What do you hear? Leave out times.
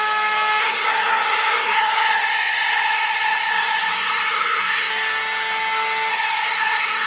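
Rotary tool clamped as the spindle of a desktop CNC router, whining steadily as its bit cuts into a wooden board.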